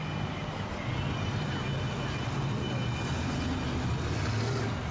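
A car engine running with a low, steady rumble as the car drives off, getting a little louder about a second in.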